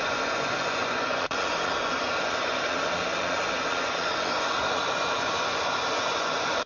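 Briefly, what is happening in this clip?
Oxygen–gas lampworking torch burning with a steady, even hiss.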